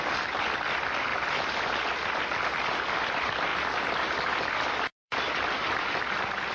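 Audience applauding, with the sound cutting out briefly a little over four and a half seconds in.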